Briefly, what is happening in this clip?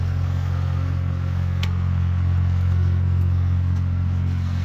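Vermeer mini skid steer engine running steadily under load, with some clatter.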